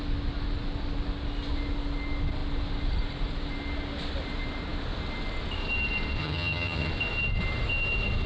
Section, Heping East Road, Taipei City - Walking on the road
Traffic Sound, Walking on the road